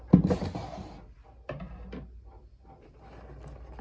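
Small plastic toy parts and their plastic bag being handled on a table: a sharp knock about a third of a second in, then about a second of crinkly rustling, and a couple of lighter clicks about two seconds in.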